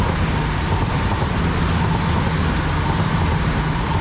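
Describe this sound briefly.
Two coupled Class 222 Meridian diesel-electric multiple units passing through without stopping: a steady, loud rush of wheels on rail with the drone of their underfloor diesel engines.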